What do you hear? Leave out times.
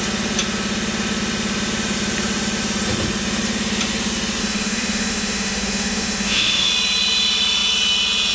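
Mori Seiki MT-1500SZ CNC turn-mill center running under power with a steady low hum and a high motor whine.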